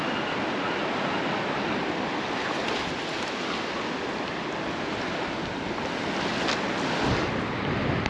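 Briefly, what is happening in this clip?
Ocean surf breaking and washing up the beach in a steady rush.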